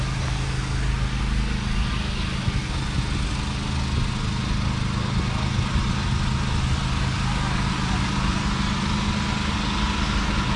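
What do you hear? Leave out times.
Foden FE6 two-stroke six-cylinder diesel engine idling steadily, a low even drone that holds one speed throughout.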